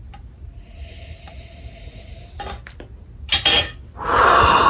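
Metal lid of a glass mason jar being unscrewed: a faint scraping of the threads, then a few sharp clicks as the lid comes free. About four seconds in, a loud long breath, a sigh.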